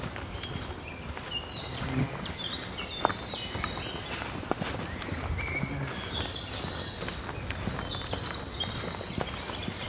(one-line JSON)
{"title": "Morasko nature reserve, forest path - firm walk", "date": "2013-07-05 17:32:00", "description": "it wasn't possible to record while standing still due to swarms of mosquitoes and other bugs. so forest ambience recorded while working fast and swinging arms to distract the creatures.", "latitude": "52.48", "longitude": "16.90", "altitude": "135", "timezone": "Europe/Warsaw"}